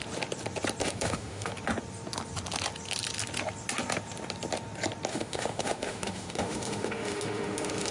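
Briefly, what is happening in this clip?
Plastic wrappers crinkling and rustling as an individually wrapped hookah tip is handled and torn open, mixed with clicks of a plastic jar and lid being handled.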